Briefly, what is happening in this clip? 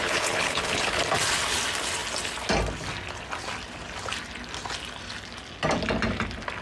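Tofu, peppers and onion sizzling and crackling in a chilli sauce in a frying pan.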